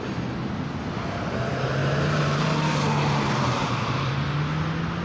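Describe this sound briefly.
Road traffic.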